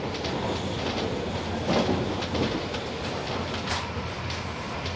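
Hong Kong MTR subway train running: a steady rumble with wheel clatter, and a few sharper knocks about one and a half, two and three and a half seconds in.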